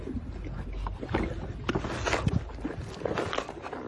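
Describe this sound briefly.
Apples landing one after another in a hippo's wide-open mouth: irregular thuds and knocks that come faster and louder as the pile grows.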